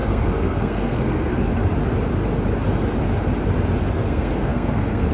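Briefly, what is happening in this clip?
Solidboard laminating machine running steadily: an even mechanical noise of its rollers and drives turning, with a faint high steady whine on top.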